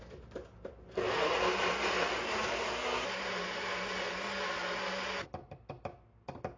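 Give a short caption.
Kitchen prep clatter of containers and utensils being handled.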